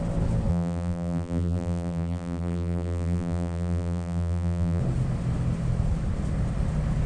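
Steady low hum of a motor vehicle's engine running, with an even rushing noise over it.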